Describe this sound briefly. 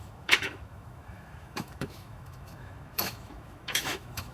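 Sharp metallic clicks and scrapes of a small hand tool working at a wire-mesh tube bird feeder, about half a dozen in irregular succession.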